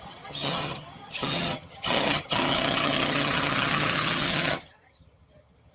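Cordless drill working into the timber framing overhead: three short bursts on the trigger, then one steady run of about two seconds with a whining motor note that stops abruptly.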